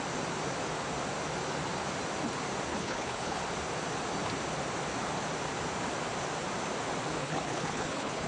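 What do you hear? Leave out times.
Shallow rocky river rushing over boulders and small rapids.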